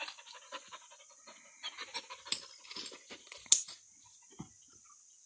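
A Mountain Cur dog panting faintly in quick, irregular breaths, with rustling in the brush as she moves and a sharp snap just before three and a half seconds in.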